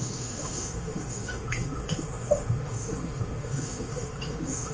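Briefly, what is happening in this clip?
Chopped tomatoes, onion and butter sizzling faintly in a nonstick frying pan as they are sautéed and stirred with a wooden spatula.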